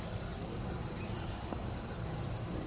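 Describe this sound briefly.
Steady, unbroken high-pitched chorus of insects in marsh grass.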